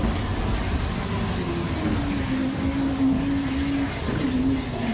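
Ghost train car rumbling steadily along its track in the dark ride, with a low drawn-out tone over the rumble that steps down slightly in pitch about two seconds in.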